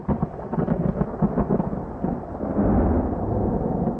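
A loud, thunder-like rumble full of crackles, swelling about three seconds in and easing off near the end.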